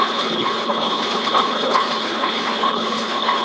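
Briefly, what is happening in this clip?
Vacuum pump running steadily, pulling a vacuum on a bagged composite wing layup.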